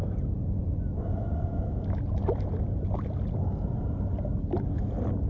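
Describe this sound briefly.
A small hooked fish splashing at the surface as it is reeled in alongside a kayak: several short, sharp splashes over a steady low rumble.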